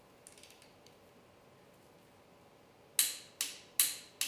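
Ratchet wrench turning a main bearing cap bolt on a Ford 400 V8 block: faint clicks about half a second in, then four sharp ratcheting strokes about 0.4 s apart near the end, as the bolt is run down snug before torquing.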